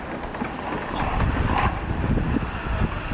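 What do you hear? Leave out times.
Wind buffeting the microphone.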